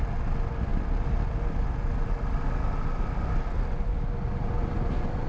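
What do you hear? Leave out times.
Royal Enfield Classic 350's single-cylinder engine running steadily as the motorcycle is ridden along.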